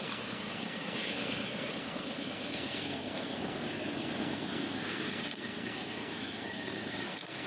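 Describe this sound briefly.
Several Union Pacific diesel-electric freight locomotives working together, their engines making a steady drone that slowly grows louder as the train approaches.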